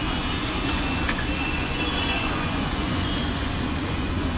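Steady low rumble with an even hiss above it: samosas deep-frying in a large oil-filled kadai over a gas burner, mixed with street traffic.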